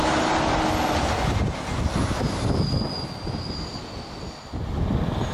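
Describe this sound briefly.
A Mercedes-Benz Actros lorry pulling an empty car-transporter trailer drives slowly past, its diesel engine running over a heavy rumble of metal.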